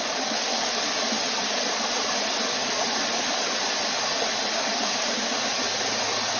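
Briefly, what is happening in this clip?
Steady, even rushing of a nearby stream.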